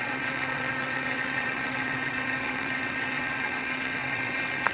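Steady hum of a small electric motor turning a display turntable, with several held tones, and two faint clicks a little after four and a half seconds in.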